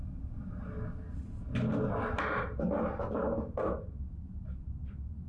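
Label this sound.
chair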